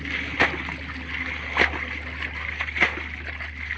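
Water splashing in a shallow muddy ditch, four sharp splashes a little over a second apart over a steady high hiss.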